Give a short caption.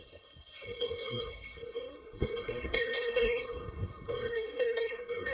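Cowbells on grazing cows' collars clanking and ringing irregularly as the cows move, at least two bells of different pitch sounding together.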